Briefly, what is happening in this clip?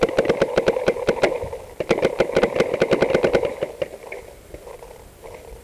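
Paintball markers firing in fast strings of sharp pops, with lulls between the strings.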